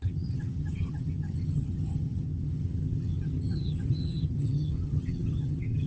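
Outdoor field sound: several birds chirping and calling in quick short notes, with a thin high-pitched note that comes and goes, over a steady low rumble.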